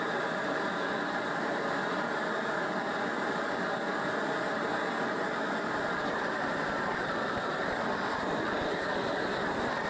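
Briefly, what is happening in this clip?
Large gas blowtorch burning at full flame, a steady rushing noise, as it heats a copper model boiler for silver soldering.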